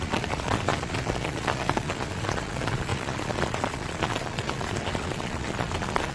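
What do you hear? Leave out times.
Heavy rain pattering down over a flooded street, with a low steady engine hum from vehicles wading through the water underneath.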